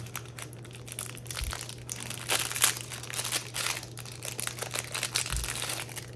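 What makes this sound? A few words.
plastic bag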